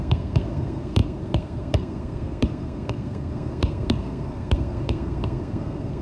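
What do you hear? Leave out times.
Stylus tip tapping on an iPad's glass screen while handwriting: a string of about fourteen faint, sharp clicks at an uneven pace.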